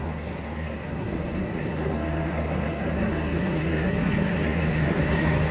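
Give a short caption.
DB class 218 diesel-hydraulic locomotive working at full power, heard from a distance as a low, steady engine drone that grows steadily louder as the train approaches.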